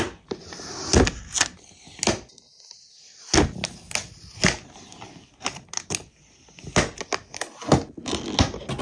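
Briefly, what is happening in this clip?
Clear adhesive tape seals being peeled off a cardboard toy box.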